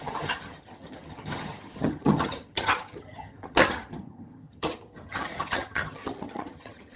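Plastic toy parts and packaging being handled: a handful of sharp knocks and clatters spread out, with plastic rustling between them.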